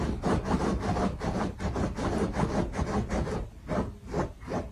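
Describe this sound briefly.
Dachshund digging and scratching at a blanket with its paws.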